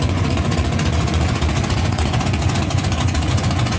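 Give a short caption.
Pro mod drag car's engine idling loudly and steadily.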